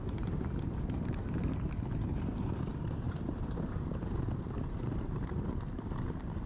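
Steady outdoor noise with a heavy low rumble.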